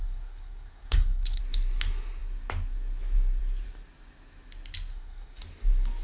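Plastic Lego bricks being handled and pressed together: scattered sharp clicks, several close together about a second in, with dull bumps of handling on the table.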